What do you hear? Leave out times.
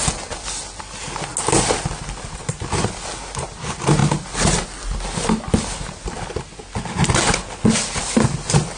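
A cardboard parcel sealed with brown packing tape being handled and worked open by hand.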